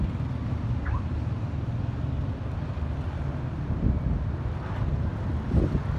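Storm wind buffeting the microphone as a low, uneven rumble over street traffic, with a louder rush near the end.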